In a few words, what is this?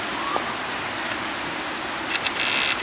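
ambience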